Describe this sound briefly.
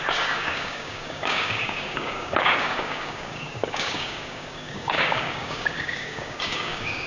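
Badminton rally.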